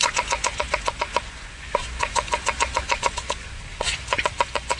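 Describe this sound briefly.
Cleaver chopping garlic cloves on a round wooden chopping block.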